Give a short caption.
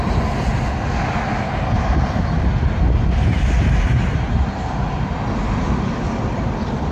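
Distant diesel-hauled freight train approaching, a steady low rumble of locomotives and wheels on the rail.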